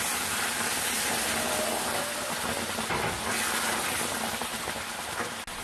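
Green tomatillo salsa sizzling and steaming as it hits a hot stainless steel skillet of toasted corn tortilla pieces: a steady hiss that slowly fades. There is a short clatter about three seconds in.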